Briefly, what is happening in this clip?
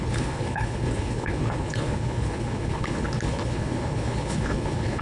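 A person biting and chewing a corn dog close to the microphone: faint, irregular mouth clicks and smacks.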